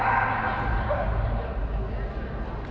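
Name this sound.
dog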